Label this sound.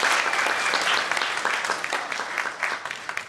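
audience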